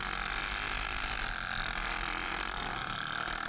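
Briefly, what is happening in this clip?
Racing go-kart engine running hard at race speed on a dirt oval, heard close from the kart, steady and loud throughout.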